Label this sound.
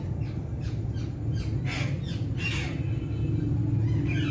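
parakeet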